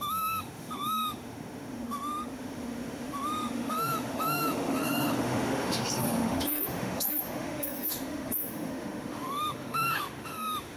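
Baby long-tailed macaque crying in runs of short, arched, high-pitched calls, about three a second, coming in several bouts. Several very shrill, falling squeals sound around the middle.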